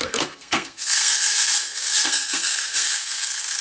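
Hundreds of resin diamond painting drills rattling and sliding inside a plastic drill tray as it is shaken. A few sharp clicks at first, then a steady fine rattle that fades toward the end.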